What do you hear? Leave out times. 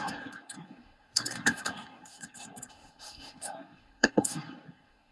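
Computer keyboard being typed on in short, quick bursts.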